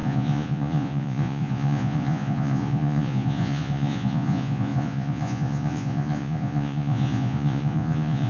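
Loud, steady, dense drumming with the shaking of seed-pod rattles, the accompaniment of an Aztec dance, running on without a break.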